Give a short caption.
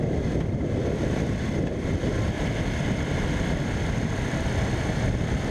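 1985 Honda CBX 750P's inline-four engine running steadily at road speed, under wind and road noise on the bike-mounted camera's microphone.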